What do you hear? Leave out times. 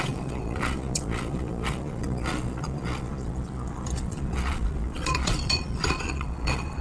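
Close-up chewing and crunching of chocolate cereal in milk. Now and then a metal spoon clinks against the ceramic bowl with a short ring.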